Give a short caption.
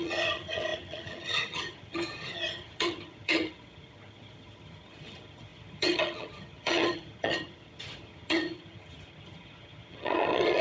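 Metal spatula scraping and knocking on a flat griddle as a naan is pressed and turned, in three bouts of scrapes and sharp clinks with short pauses between.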